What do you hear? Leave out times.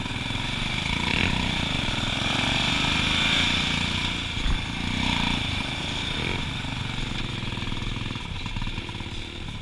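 Yamaha Raptor 350 ATV's single-cylinder engine running under way on a trail ride, its note rising and falling with the throttle.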